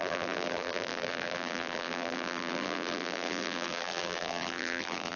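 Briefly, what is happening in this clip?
Motocross bike engines revving hard, their pitch rising and falling with throttle and gear changes.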